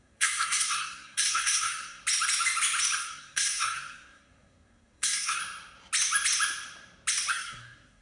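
A toy's sound, a high, noisy squawk repeated seven times in sharp-starting bursts, four and then three after a short pause, each fading over about a second.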